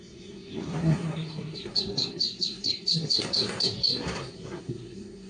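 Newly hatched ducklings peeping: a rapid run of short, high, falling peeps, about four a second, loudest around the middle and fading out near the end.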